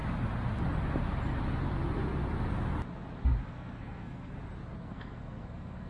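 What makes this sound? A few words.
outdoor ambience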